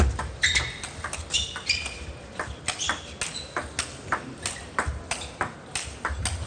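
Table tennis rally: the celluloid ball is struck by rubber-faced bats and bounces on the table in a quick, even run of sharp clicks, about three a second. A few short high squeaks come from players' shoes on the court floor.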